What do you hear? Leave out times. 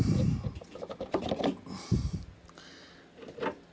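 A plastic lawn mower drive wheel being worked off its axle by hand: rough scraping and rubbing of plastic on metal, with a run of light clicks and knocks.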